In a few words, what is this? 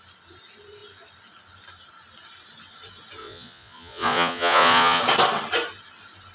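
frying pan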